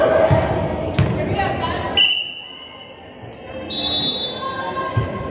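A volleyball bounced on a hardwood gym floor several times, then a referee's whistle blast about halfway through, and a second, higher shrill tone about three and a half seconds in. Voices echo in the gym.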